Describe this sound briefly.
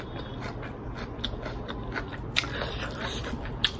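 Close-up eating sounds: a person chewing hakka noodles and chili chicken.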